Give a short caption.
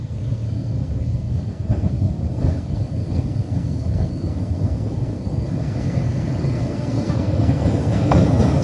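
Metre-gauge steam tank locomotive 99 6001 moving slowly as a light engine, running round its train, with wheels clicking over rail joints and the running gear clanking.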